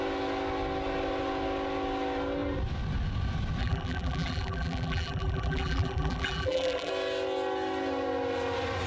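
Air horn of a GE ET44AC diesel locomotive leading a freight train: one long blast of about three seconds, then a second long blast starting about six and a half seconds in. Under both blasts runs the loud, heavy rumble of the GE diesel locomotives and their wheels on the rails as the train passes close by.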